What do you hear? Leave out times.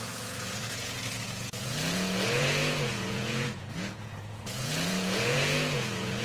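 Bigfoot 17 monster truck's 572 cu in Ford Racing V8 idling steadily.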